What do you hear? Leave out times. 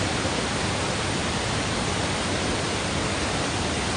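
Mountain waterfall pouring steadily: an even, unbroken rush of falling water.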